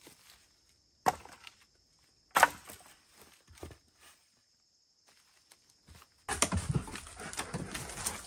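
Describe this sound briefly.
Split firewood logs clunking against each other as they are handled and stacked.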